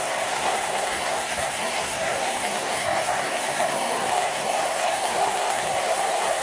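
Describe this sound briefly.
Large horizontal band sawmill ripping through a giant mahogany log: the band blade cutting the wood and the mill's motor running, a steady hum with hiss above it.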